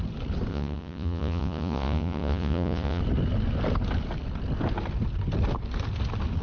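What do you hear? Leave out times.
Mountain bike descending a dirt singletrack: wind buffeting the microphone over the rush of tyres on packed dirt, with rattles and knocks as the bike runs over bumps.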